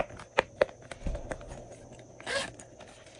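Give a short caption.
Handling a silicone pop-it purse with scattered taps and clicks.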